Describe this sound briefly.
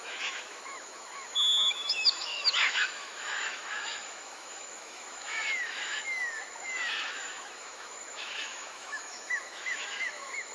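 Small birds chirping and calling over a steady background hiss: short sharp chirps, down-slurred whistles and a brief buzzy trill.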